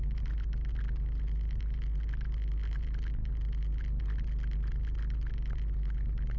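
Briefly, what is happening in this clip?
Loud, steady low rumble of wind and road noise on an action camera's microphone while riding along a concrete road, with frequent small knocks and rattles throughout.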